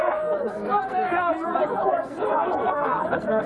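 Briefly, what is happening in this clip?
Crowd of spectators chattering, many voices overlapping and calling out, with no single voice standing out.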